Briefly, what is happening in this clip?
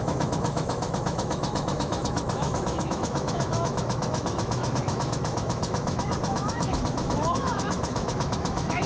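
Roller coaster train climbing the lift hill: a steady mechanical rattle and clatter from the lift and the train's wheels on the track.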